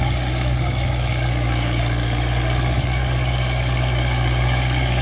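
Kubota MU4501 tractor's 45 hp four-cylinder diesel engine running steadily at an even speed, with a deep hum.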